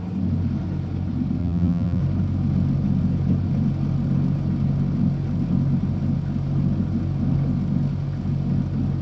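Miele Novotronic W715 washing machine starts a louder, low mechanical hum about half a second in, then runs on steadily with a rough, churning texture.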